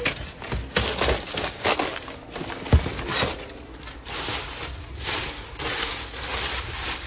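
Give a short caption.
Plastic garbage bags crinkling and rustling and cardboard boxes and plastic crates being shifted and knocked as a gloved hand rummages through a dumpster, with a low rumble of wind on the microphone.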